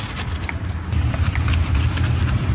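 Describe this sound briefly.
Detailing brush scrubbing a soapy alloy wheel.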